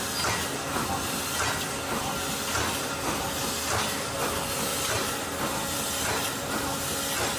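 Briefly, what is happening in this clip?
Automatic wire mesh panel welding machine running: a continuous rapid clatter of the welding and wire-feeding mechanism over a steady hum.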